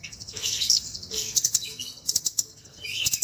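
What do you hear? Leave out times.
Blue nuthatch calling: rapid runs of short, sharp chirps and ticks in dense bursts.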